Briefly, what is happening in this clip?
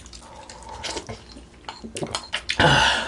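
Eating Korean pork-bone soup: spoons and chopsticks clicking against bowls, with wet slurping and chewing.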